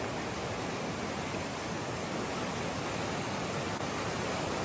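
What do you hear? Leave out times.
Steady, even rushing noise with no pitch.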